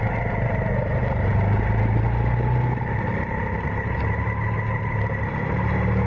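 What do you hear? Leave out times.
Go-kart engine running hard at high revs, its pitch stepping up and down.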